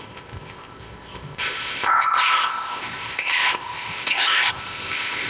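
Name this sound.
wok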